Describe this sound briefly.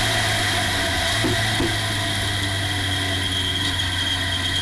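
Formula Ford race car's engine heard from the cockpit while lapping, its pitch rising and falling with the throttle through the corners, with a few sudden steps in pitch at gear changes.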